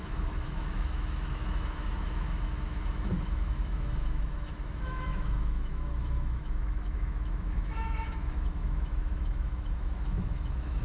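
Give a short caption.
Steady low rumble of car engine and road noise while driving slowly through town traffic.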